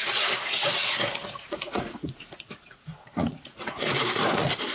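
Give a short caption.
Tap water running into a sink while pots and dishes are washed by hand, with scattered knocks and clatter of cookware against the basin.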